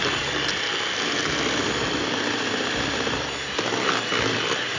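Electric mixer running steadily at one speed, beating butter, brown sugar and egg into cookie dough.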